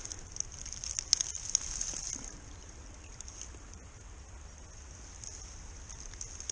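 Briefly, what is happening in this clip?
Hands rummaging in wet reeds and watercress at the water's edge, making scattered crackles, rustles and light splashes.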